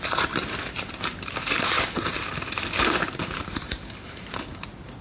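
Foil trading-card pack wrapper being torn open and crinkled by hand: irregular crackling rustles, busiest around one and a half and two and a half seconds in and thinning toward the end.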